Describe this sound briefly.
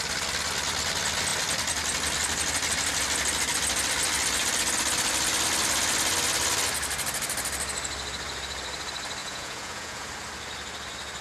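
A row of vintage Zetor diesel tractors running together. They are revved loud.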